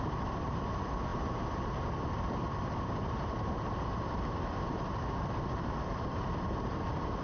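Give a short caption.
Small aircraft's engine and propeller running steadily, heard from on board as a loud, even drone with one constant high whine over it.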